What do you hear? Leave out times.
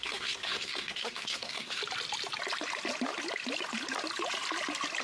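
Water trickling and splashing steadily from bamboo spouts into a shallow pool.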